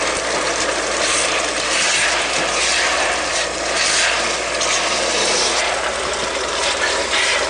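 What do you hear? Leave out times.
Fish frying in oil in a pan: a steady sizzle, with a spatula stirring and scraping through it now and then.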